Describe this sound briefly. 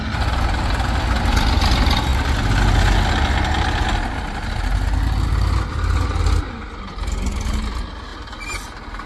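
Diesel engine of earth-moving or farm machinery running. It is loud.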